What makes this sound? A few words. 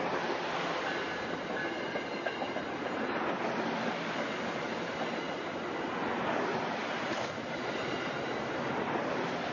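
commuter train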